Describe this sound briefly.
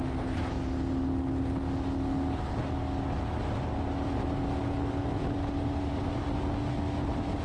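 Kawasaki Vulcan 900 V-twin engine running steadily at highway cruising speed, under loud wind rush on the camera microphone and road rumble.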